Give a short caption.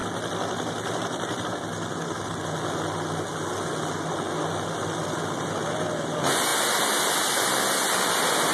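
Funny cars' supercharged nitro V8 engines idling, a loud, steady, lumpy rumble.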